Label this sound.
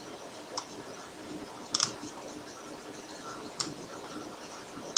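computer mouse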